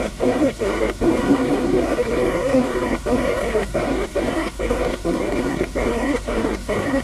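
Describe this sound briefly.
Cheiza CB701 FM CB radio receiving empty channels through its internal speaker.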